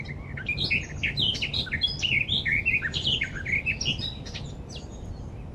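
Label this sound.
songbird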